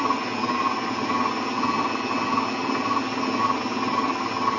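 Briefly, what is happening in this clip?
Electric mixer motor beating cookie dough after the flour is added, working it until it turns crumbly.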